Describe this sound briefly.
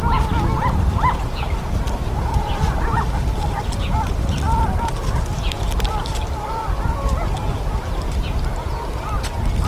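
A chorus of waterfowl giving many short, overlapping honking and quacking calls, over a steady low background rumble.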